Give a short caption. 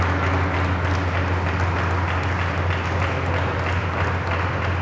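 A small group applauding steadily.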